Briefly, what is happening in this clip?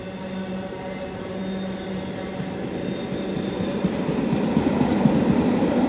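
Long rake of covered steel-coil freight wagons, behind a Class 66 diesel, rolling past: steel wheels rumbling and clattering over the rail joints.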